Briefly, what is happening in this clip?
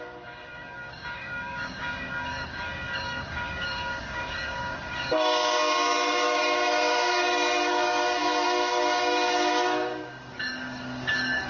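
Canadian Pacific diesel locomotive air horn sounding three long blasts as the coal train approaches the grade crossing.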